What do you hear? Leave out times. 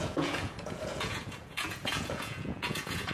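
Irregular knocks, clinks and scrapes of hand excavation work on rocky ground: buckets and tools being handled.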